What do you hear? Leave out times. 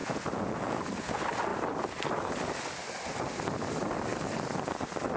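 Skis sliding and scraping over packed, groomed snow in a steady run, with wind rushing over the microphone.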